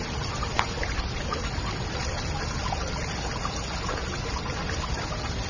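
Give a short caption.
Steady trickle of water running through a concrete drain, with a couple of faint clicks.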